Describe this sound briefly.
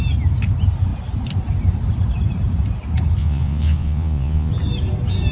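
Outdoor ambience: a steady low rumble, with short bird chirps a few times and scattered sharp clicks.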